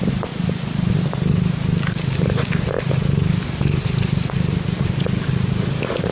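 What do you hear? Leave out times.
Domestic cat purring steadily as it rubs its face against a hand, with a few light clicks scattered through.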